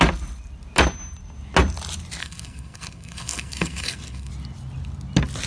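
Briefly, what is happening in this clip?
Claw hammer striking nails into wooden fence boards.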